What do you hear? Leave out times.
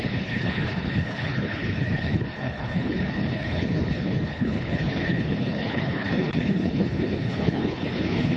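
F-16 fighter jet's engine running at taxi power: a steady high whine over a low rumble.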